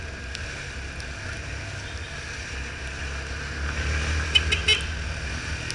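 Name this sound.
motorcycle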